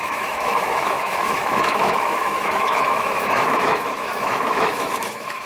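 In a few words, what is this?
hose spray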